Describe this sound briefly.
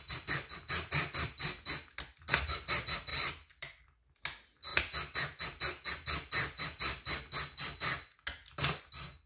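Cordless drill boring out a steel Helicoil thread insert from a bolt hole in an aluminium small-engine crankcase.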